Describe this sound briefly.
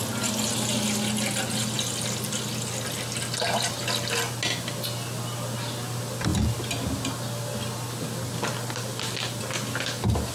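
Water poured from a glass pitcher into a bowl of powdered slime mix, with scattered light clicks and knocks.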